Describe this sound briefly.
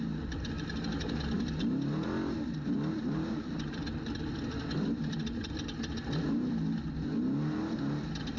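Trophy truck engine revving hard, its pitch climbing and dropping again and again as the driver accelerates and lifts, with frequent short knocks and rattles.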